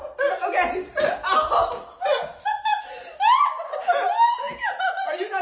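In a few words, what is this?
laughter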